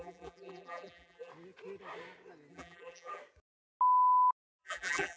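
Voices, then a little past halfway a loud half-second pure beep at one steady pitch, set in dead silence either side: an editing bleep laid over the audio, as used to censor a word.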